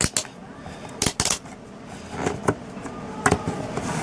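Sharp small clicks in quick clusters: three or four together at the start, three more about a second in, single clicks around two and a half seconds, and another small cluster near three and a half seconds.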